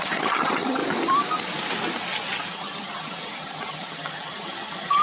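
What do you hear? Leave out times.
Infant long-tailed macaque calling.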